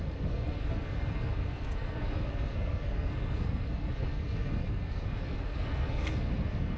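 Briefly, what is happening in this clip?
Steady rush of wind buffeting a bike-mounted action camera's microphone, mixed with tyre noise on the path while riding, with a few faint brief ticks.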